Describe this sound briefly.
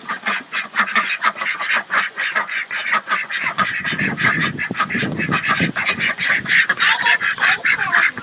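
A flock of domestic ducks quacking and chattering in quick, dense calls, with several bursts of low rumbling noise.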